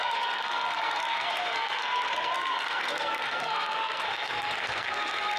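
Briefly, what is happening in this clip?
Basketball dribbled on a wooden gym floor, bouncing again and again, with voices calling in a large, echoing sports hall.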